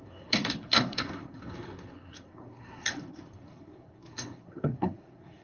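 A few scattered clicks and knocks of objects being handled, over a faint steady hum.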